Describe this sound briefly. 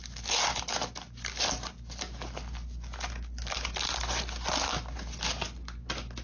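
A 1991 Fleer basketball card pack's wax-paper wrapper being torn open by hand, crinkling, in several short bursts.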